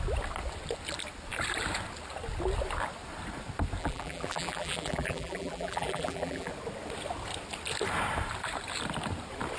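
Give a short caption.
Kayak paddling: paddle blades splashing and water sloshing along the hull of a sea kayak, heard close from the bow deck.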